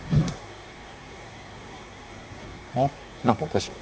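Steady electrical mains hum with a ladder of overtones, coming through the microphone and PA system. A few short, faint voice sounds break in near the start and again about three seconds in.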